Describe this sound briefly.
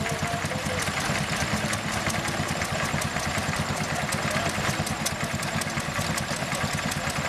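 Small vintage stationary engines running steadily, with a rapid, continuous firing beat.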